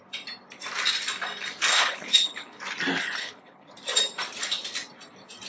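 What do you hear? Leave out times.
Irregular metallic clinks and knocks as steel clamps are handled and fitted onto the steel bars of an air-conditioner unit's stand, with a few louder clusters of knocks.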